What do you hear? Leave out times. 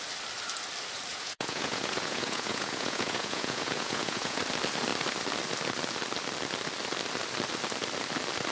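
Heavy rain falling steadily, a dense hiss of drops on leaves and wet ground.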